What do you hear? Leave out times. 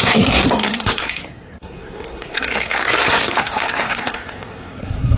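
Car tyre rolling over and crushing small plastic toys and plastic chocolate-egg capsules.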